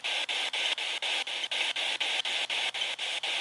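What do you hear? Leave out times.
Spirit box, a radio sweeping rapidly through stations, giving hissing static chopped into quick, even pulses.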